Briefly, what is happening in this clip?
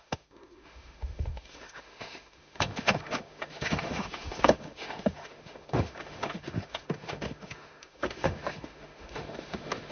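Irregular footsteps crunching in snow, with scattered knocks, clicks and rattles as someone climbs into the plastic body of a converted Barbie ride-on vehicle.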